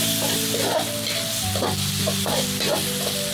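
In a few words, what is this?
frying food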